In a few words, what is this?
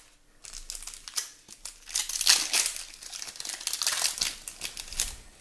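foil wrapper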